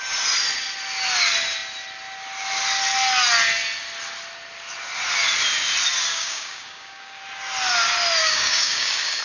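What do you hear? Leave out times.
Squealing and grinding from the approaching diesel train's steel wheels on poorly maintained track.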